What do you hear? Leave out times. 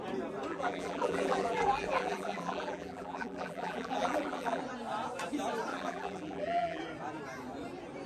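Crowd chatter: many people talking over one another in a large, busy hall.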